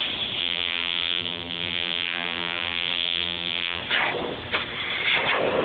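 Airbrush spraying paint onto fabric in a series of hissing bursts, becoming shorter separate puffs near the end.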